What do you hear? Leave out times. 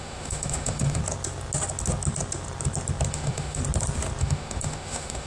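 Typing on a computer keyboard: quick, irregular keystrokes.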